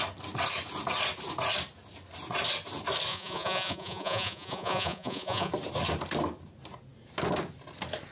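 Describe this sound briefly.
Steel pins of a wooden marking gauge scraping along a sunmica laminate sheet in a quick run of back-and-forth strokes, scoring it so the strip can be cut away.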